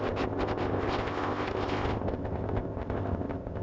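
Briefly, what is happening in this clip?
Wind buffeting the microphone from a moving vehicle, over the low rumble of the vehicle running along a wet road.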